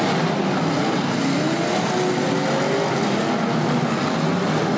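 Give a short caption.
Several demolition derby car engines revving at once, their pitch rising and falling over a steady wash of noise.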